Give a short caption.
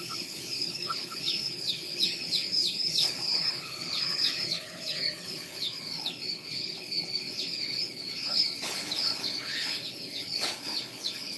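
A brooder full of Japanese quail chicks peeping without pause, a dense chorus of short, high, falling chirps.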